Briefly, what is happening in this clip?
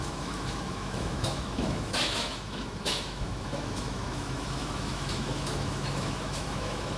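Clanking of a large aluminium stockpot and steel bucket handled on a stove.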